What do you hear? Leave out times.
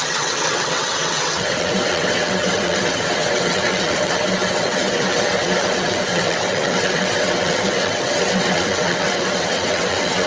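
Coconut-coir spinning machine running steadily, its motor driving a fast-turning yarn spool.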